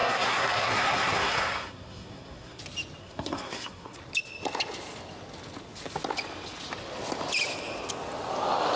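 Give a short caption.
Tennis ball struck by rackets and bouncing on a hard court, with short shoe squeaks, in rallies.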